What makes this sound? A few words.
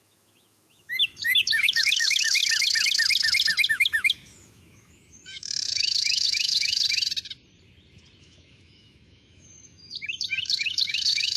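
bird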